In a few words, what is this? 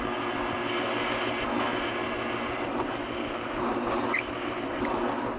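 drill press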